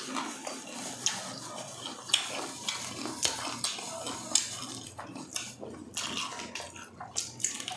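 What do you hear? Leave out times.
Close-miked eating of crispy fried chicken: many short crunches and crackles of breading with wet chewing.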